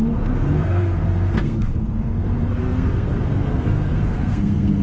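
Modified single-turbo, straight-piped BMW 335i inline-six heard from inside the cabin, running at a steady low drone. The revs rise a little about a second in, and a couple of sharp pops come soon after.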